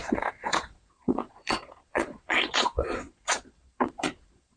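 A person chewing curried chicken close to the microphone: a quick string of short, sharp mouth clicks and bites, about three a second, with silent gaps between.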